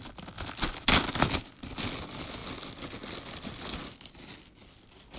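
Clear plastic poly bag crinkling as hands pull a T-shirt out of it, loudest about a second in, then dying away near the end.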